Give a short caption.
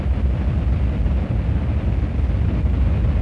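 Victoria Falls: a huge volume of water plunging into its gorge, heard as a steady, deep rushing noise heavy in the low end.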